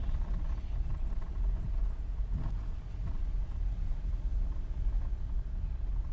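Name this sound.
car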